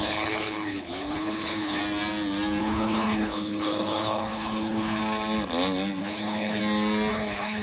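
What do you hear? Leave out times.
Propeller engine of an aerobatic RC model plane in flight, revving up and down over and over as the throttle is worked through the manoeuvres.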